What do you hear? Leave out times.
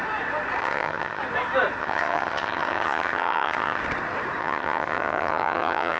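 Players and sideline spectators at a rugby league game shouting and calling during play.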